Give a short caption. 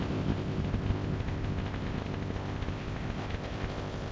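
Bücker Jungmann biplane's piston engine and propeller running steadily while it rolls along the runway, with heavy wind buffeting on the microphone.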